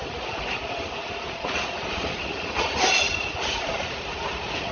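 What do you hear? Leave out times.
Passenger train coach running on the track at speed, heard from its open doorway: a steady rolling rumble with sharp clacks as the wheels cross rail joints and points.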